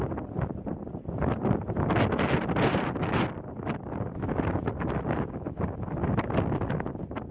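Wind buffeting the microphone in uneven gusts, a loud rumbling rush that rises and falls.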